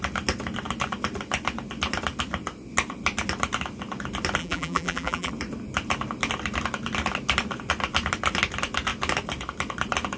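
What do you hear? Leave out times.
Typing on an AR87 mechanical keyboard fitted with lubed Cherry MX Black linear switches on 70 g springs, with lubed stabilizers and silicone foam dampening in the case: a steady stream of keystrokes broken by a few brief pauses.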